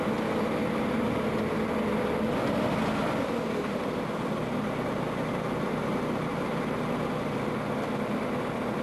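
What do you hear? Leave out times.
Interior running noise of a Scania N94UA articulated city bus on the move: its diesel engine and driveline run steadily under road noise, with the engine pitch rising and falling several times as it pulls away and changes speed.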